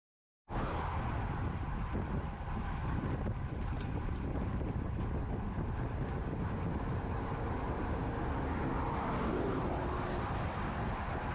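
Wind rushing over a bike-mounted camera's microphone while riding a road bike at speed, with tyre noise from the road. The steady loud rush, heaviest in the low end, cuts in suddenly about half a second in.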